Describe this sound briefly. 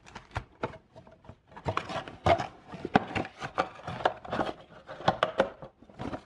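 Cardboard trading-card blaster box being opened and handled with cotton-gloved hands: an irregular run of taps, scrapes and rustles as the sleeve and flaps are pulled and the box is turned over.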